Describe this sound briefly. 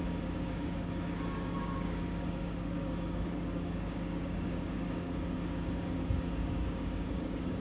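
Volvo FE 320 lorry's diesel engine running at a steady speed to drive the hydraulics of its Hiab loader crane as it lowers a bulk bag.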